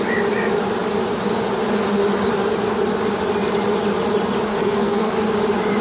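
Honeybee colony buzzing in an open hive during an inspection: a steady, even hum.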